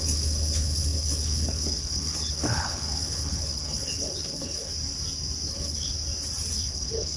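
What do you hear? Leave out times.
Honeybees buzzing around an open hive during a frame inspection. The colony is defensive, which the beekeeper calls feisty.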